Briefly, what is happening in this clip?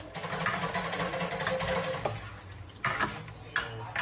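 A spoon stirring chunks of chicken and potato in a cooking pot, scraping through the food.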